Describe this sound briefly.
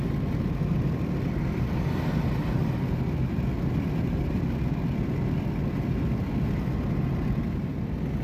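Car driving, a steady engine-and-road rumble.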